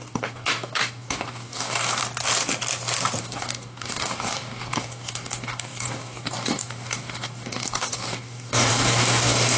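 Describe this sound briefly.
Hands rummaging through a zippered cosmetics pouch: small items clicking against each other and plastic crinkling in scattered bursts.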